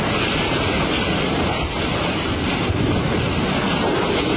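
Steady rumbling noise of a cut-away block of a ship's steel superstructure crashing down onto the beach and settling, with no single sharp impact standing out.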